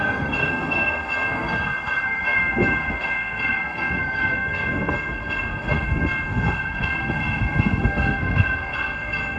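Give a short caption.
Railroad crossing warning bells ringing in a steady, rapidly repeating pattern while the crossing gates come down, over a low rumble of road traffic.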